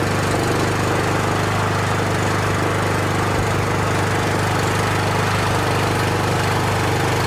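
Engine of a tracked mini excavator running steadily at a constant speed, with no change in pitch.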